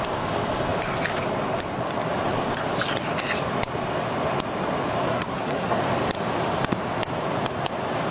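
Steady rush of a flowing river, with sharp, irregular pops and crackles from a wood campfire.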